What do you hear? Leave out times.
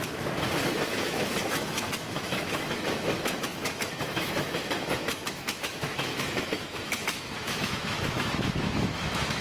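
Empty log flatcars of a freight train rolling past, their wheels clicking and clanking over the rail joints.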